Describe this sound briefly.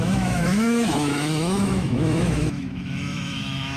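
Several motocross dirt bike engines revving up and down as the bikes ride the track, their pitches rising and falling and overlapping.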